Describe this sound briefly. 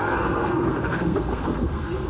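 Compressed-air cleaning tool working inside a dryer vent duct.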